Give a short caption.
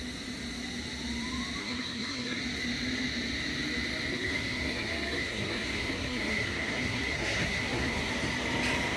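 London Underground S stock train, its motors whining down in pitch as it slows, over a steady rumble and a high steady squeal from the wheels.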